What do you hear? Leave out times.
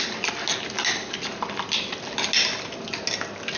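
Boneless chicken strips being mixed into an egg-white and cornflour marinade in a glass bowl, with many irregular clinks and taps against the glass.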